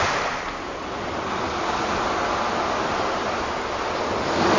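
Waves washing onto the shore in a steady rush that swells twice, near the start and again near the end.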